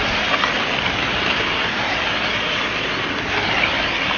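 1/8-scale electric on-road RC race cars running round the circuit: a steady wash of motor and tyre noise, with a faint whine gliding past a little after the middle.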